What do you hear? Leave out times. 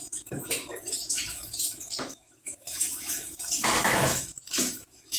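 Bubble wrap around a fishing rod crinkling and crackling as it is handled.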